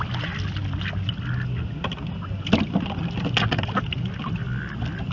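Water lapping and sloshing against a boat's swim platform close to the water surface, with a steady low hum underneath. Scattered sharp clicks and taps come from mallard ducks' bills and feet on the plastic platform.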